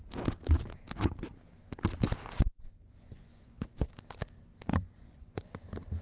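Handling noise from a phone held close: rustling, brushing and scattered sharp clicks and knocks as fingers and fabric rub against the microphone. The sound cuts out completely for a moment near the middle.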